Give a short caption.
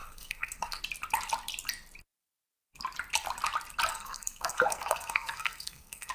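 Water in a filled bath sloshing and dripping, with many small, irregular splashes and drips.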